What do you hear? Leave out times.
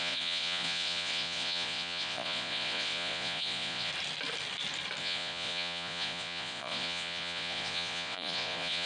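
Battered prawns deep-frying in a pan of hot oil.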